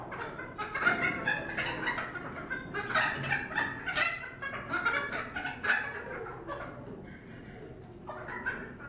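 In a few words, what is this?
parrot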